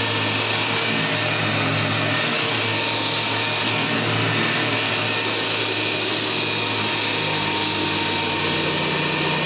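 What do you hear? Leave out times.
1954 Hoover Model 64 upright vacuum cleaner running steadily while pushed over carpet, its motor holding an even pitch and level throughout.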